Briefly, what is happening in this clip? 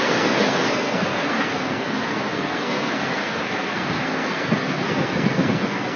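Wind buffeting the microphone over the rush of sea water along a sailing yacht's hull as it drives through rough, choppy seas, throwing spray off the bow wave.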